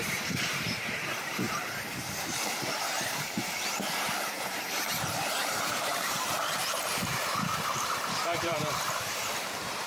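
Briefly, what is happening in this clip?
1:10 scale 4WD electric off-road RC buggies racing on a dirt track.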